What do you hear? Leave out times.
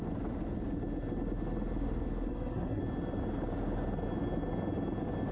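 Airbus H125 (AS350 B3) helicopter heard from inside the cockpit: steady rotor and turbine noise with several steady high whining tones.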